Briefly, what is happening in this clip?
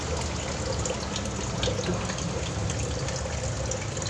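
Steady rushing noise of running water, with a few faint ticks.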